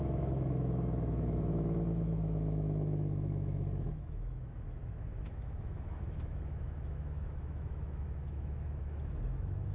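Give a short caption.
Semi-truck diesel engine running under load.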